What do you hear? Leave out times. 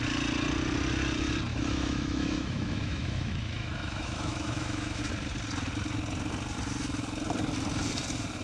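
Dirt bike engine running under way on a trail, heard from the rider.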